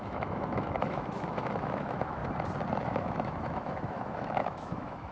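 Wheels rolling over rough tarmac: a steady gritty rumble full of small crackles that starts suddenly and eases slightly near the end.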